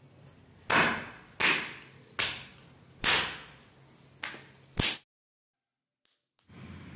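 A thin, oiled sheet of wheat parotta dough slapped down onto a stone countertop six times, each a sharp smack, roughly one every second. After that it cuts to a brief silence, then a faint steady background noise.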